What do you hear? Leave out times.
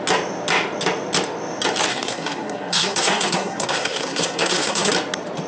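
Two steel spatulas chopping and scraping M&M's candies into the rolled-ice-cream base on a steel cold plate.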